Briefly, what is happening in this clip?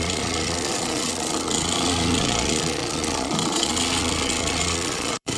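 Oreck Orbiter orbital floor machine running steadily, its pad scrubbing the carpet: a low motor hum under a constant scrubbing hiss.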